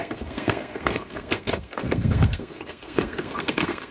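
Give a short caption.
Brown packing paper rustling and crinkling while the red-painted steel parts of a portable tire changer are unpacked, with the tubes clinking and knocking against each other.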